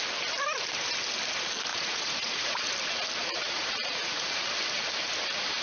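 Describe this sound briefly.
Water sloshing and splashing in a plastic gold pan being dipped and swirled in a shallow river, over the steady sound of running water.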